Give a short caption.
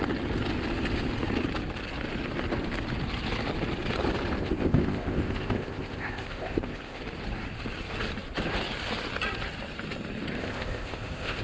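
Mountain bike rolling fast down a leafy, loose dirt trail: a steady rushing of tyres over leaves and dirt with a low rumble, and a couple of sharp knocks from the bike hitting bumps.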